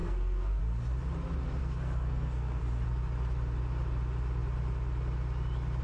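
Diesel engine of a farm loader running loud and steady under work; its speed changes about half a second in, then holds.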